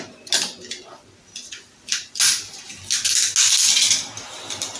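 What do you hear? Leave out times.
Screwdriver prying at the small retaining clip on an old Arno fan's shaft and gear housing.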